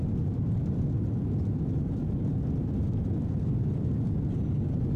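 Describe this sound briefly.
Steady low rumble inside the cabin of an Airbus A330-300 moving on the ground, its Rolls-Royce Trent 700 engines running at an even setting.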